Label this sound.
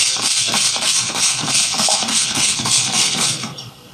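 spray bottle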